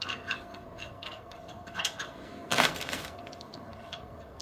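Metal hand tools clinking: wrenches and a bolt knocking together in the hands, a string of light metal ticks and taps. About three seconds in comes one longer, louder scraping noise.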